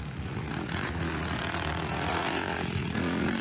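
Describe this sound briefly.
Motocross dirt bike engines racing on the track, revving up and down as the riders accelerate, shift and back off over the jumps and berms.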